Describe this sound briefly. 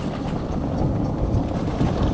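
Four-wheeled dryland dog cart rolling fast along a forest trail, its knobby tyres running over dirt and fallen leaves, with many small knocks and rattles from the frame. Wind rushes across the microphone throughout.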